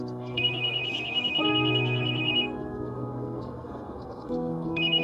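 Telephone ringing on an outgoing call, a trilling ring about two seconds long, a pause of about two seconds, then a second ring starting near the end; the call rings unanswered.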